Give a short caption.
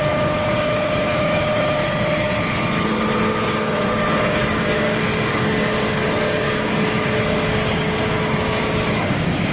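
Automatic CNC wood-turning lathe running, its motors whining at several steady pitches that come and go over a loud noise of wood being cut and sanded.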